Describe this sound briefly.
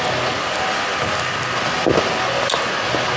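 A man drinking from a glass beer bottle, with only faint room tone around him.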